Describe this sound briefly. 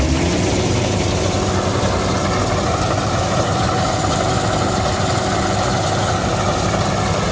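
Vardhman VCH-2200 tracked combine harvester running while cutting a paddy crop: a steady engine hum with the clatter of the machinery.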